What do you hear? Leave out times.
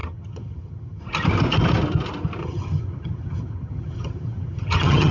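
Diesel engine on a David Bradley walk-behind tractor being cold-started.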